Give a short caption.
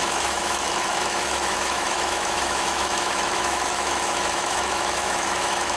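A small machine running steadily, with a fast mechanical clatter under a constant whir and hum.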